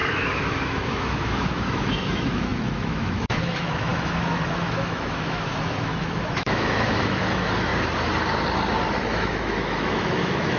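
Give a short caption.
Busy city street traffic: car and motorbike engines running and passing in a steady low rumble.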